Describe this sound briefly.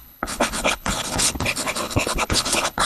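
Pen scratching across paper in quick strokes.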